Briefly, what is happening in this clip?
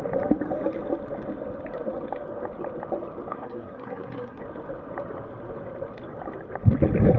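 Underwater noise picked up by a diver's camera: a continuous rush and gurgle of water.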